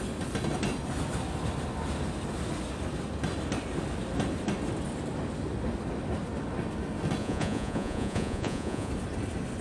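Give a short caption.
Freight cars of a passing train rolling by: a steady rumble of steel wheels on rail, broken by sharp clicks that come in quick groups as the wheel sets cross rail joints.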